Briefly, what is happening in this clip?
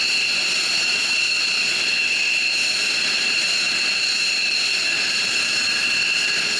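F-15J Eagle's twin Pratt & Whitney F100 turbofan engines running after start, giving a loud, steady high-pitched whine of several tones over a jet rush, with no spool-up or spool-down.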